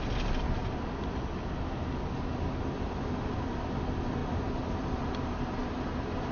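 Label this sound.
car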